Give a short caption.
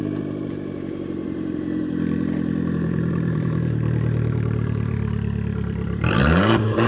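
2013 Fiat 500 Abarth's 1.4-litre turbocharged four-cylinder engine idling just after a cold start.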